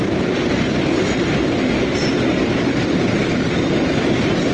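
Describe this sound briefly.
Diesel-hauled container freight train passing the platform at speed.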